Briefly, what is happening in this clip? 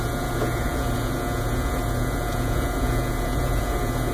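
Steady low electrical mains hum with faint room noise, unchanging throughout.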